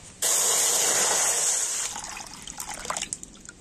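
Liquid milk poured from a bowl into a karai set on a lit stove: a sudden loud rush of liquid about half a second in, fading away over the next two to three seconds with a few small crackles.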